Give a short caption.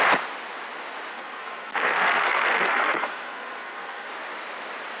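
CB radio receiver hiss with the squelch open, broken by loud bursts of static as stations key up.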